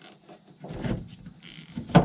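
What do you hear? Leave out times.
Hands working through a truck's wiring harness and plastic wire loom: irregular clicks, knocks and short rustles of wires, loom and connectors being moved and pulled.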